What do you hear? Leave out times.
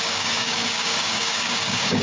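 Carrots and sliced hotdogs sautéing in an aluminium pot, giving a steady sizzle.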